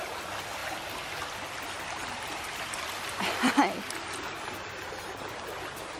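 Shallow creek running over rocks, a steady rush of water. About three and a half seconds in, a brief voice-like sound cuts in over it.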